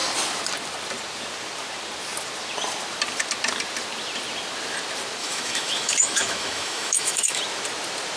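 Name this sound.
flaring tool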